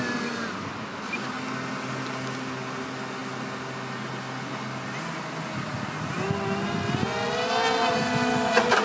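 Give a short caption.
Twin brushless electric motors spinning air propellers on a radio-controlled hydrofoil airboat, whining at varying throttle.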